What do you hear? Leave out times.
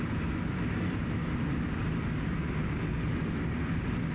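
A fast boat's engines running steadily at speed, with the rush of the churning wake and wind.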